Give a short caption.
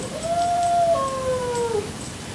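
Siamese cat yowling in distress: two long, drawn-out yowls.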